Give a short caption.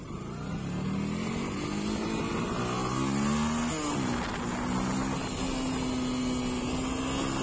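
Yamaha Fazer motorcycle's single-cylinder engine under way.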